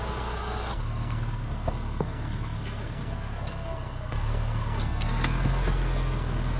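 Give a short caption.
Mitsubishi Pajero Sport's diesel engine working under load on an off-road track, revving up and falling back again and again, with scattered knocks and clicks.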